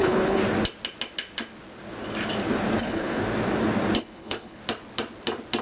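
Metal spoon clinking against a ceramic bowl while working a thick mayonnaise mixture: a quick run of about five taps a little after half a second in, then about ten more, roughly four a second, from about halfway through.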